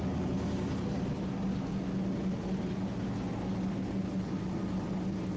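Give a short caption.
A 600 hp small-block Chevrolet 427 V8 runs steadily on an engine dyno. It holds one speed without revving, and its pitch wavers only slightly.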